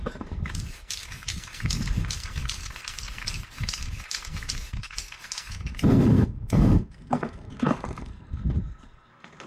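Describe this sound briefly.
Aerosol spray-paint can hissing in a long run of short sprays.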